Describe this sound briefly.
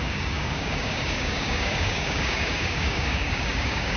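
Wind buffeting the phone's microphone.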